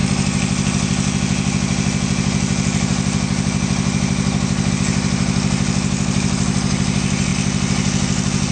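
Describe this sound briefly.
Straight die grinder grinding inside an excavator's worn pin bore, over a loud, steady, engine-like drone with a fast even pulse.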